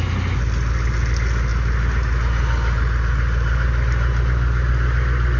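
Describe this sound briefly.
Military Humvee's diesel V8 engine running loud and steady as it is driven slowly through sand, its note shifting a few times.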